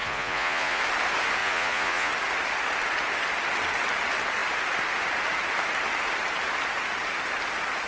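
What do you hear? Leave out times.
Large audience applauding steadily.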